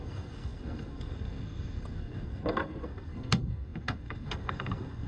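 Steady low wind rumble on the microphone aboard a small boat at sea. About halfway through come a few sharp knocks and clicks, the loudest a single hard knock.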